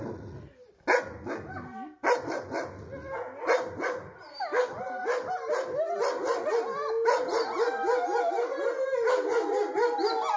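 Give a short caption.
Several wolfdogs howling together, overlapping wavering howls in a chorus.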